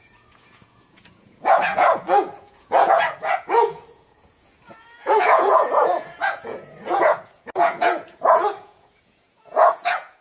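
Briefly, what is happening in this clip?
Dogs barking: a few single barks.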